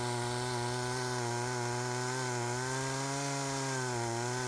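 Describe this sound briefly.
Chainsaw fitted to an Archer portable chainsaw mill, running under load as its chain rips lengthwise through a log.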